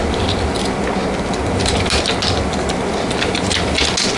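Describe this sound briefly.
Hands handling a mechanical keyboard on a desk mat.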